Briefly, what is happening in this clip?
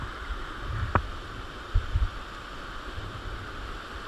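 Whitewater rapids rushing around a kayak, picked up by a GoPro mounted on the boat, the rush swelling and easing several times.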